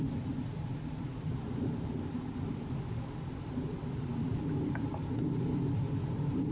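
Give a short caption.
Wind rumbling on the camera microphone, low and uneven.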